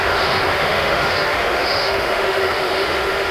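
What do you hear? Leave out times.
Airbus A330-200 with Rolls-Royce Trent 700 engines taxiing at low thrust while it turns onto the runway for take-off.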